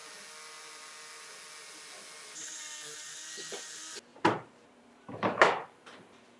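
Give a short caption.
Wooden boards knocking and clattering as they are handled.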